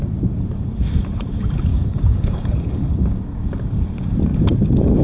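Wind buffeting the microphone in gusts over small waves lapping at a kayak's hull, with a couple of light knocks.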